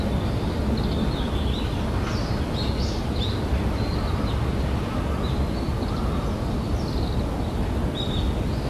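Outdoor garden ambience: small birds chirping faintly and now and then over a steady low background rumble.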